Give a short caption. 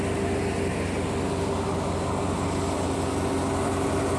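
Wheat thresher running steadily: a loud, constant machine drone with a steady hum.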